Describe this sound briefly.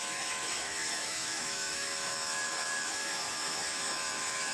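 Electric dog-grooming clippers running steadily with an even buzzing hum as they shave through the dog's coat.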